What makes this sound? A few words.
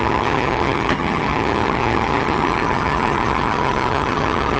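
truck engine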